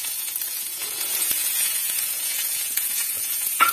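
Oil sizzling steadily in a steel kadhai as garlic, ginger and green chillies fry. Near the end comes one sharp clink with a short ring.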